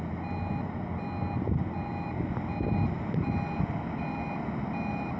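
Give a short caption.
Loaded articulated dump truck reversing, its back-up alarm beeping steadily over the diesel engine. The engine rumbles underneath, with irregular loud low surges as the truck climbs the soft ramp.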